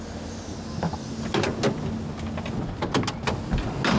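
A few sharp clicks and knocks from a car that won't start, over a faint steady hum: one about one and a half seconds in, then a small cluster near the end, with no engine cranking or running.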